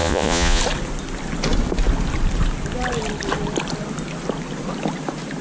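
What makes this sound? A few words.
water splashing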